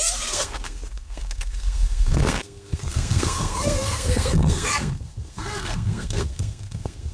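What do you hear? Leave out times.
Tent door zipper being pulled in several separate runs as someone gets into the tent.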